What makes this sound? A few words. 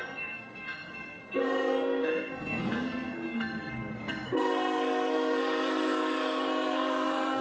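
train horn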